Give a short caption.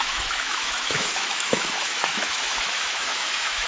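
Steady rushing hiss outdoors in a rocky gully, with scattered small clicks of stones shifting underfoot on loose scree.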